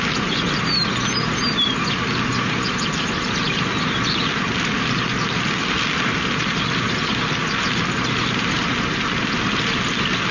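Steady cabin noise of a stopped vehicle: its engine idling with a low even hum under a steady hiss.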